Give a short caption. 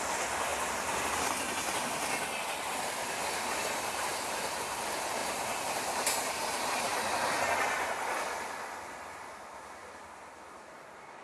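Indian Railways WAP-7 electric locomotive sounding its horn.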